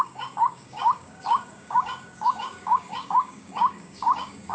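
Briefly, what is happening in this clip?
White-breasted waterhen (ruak-ruak) calling.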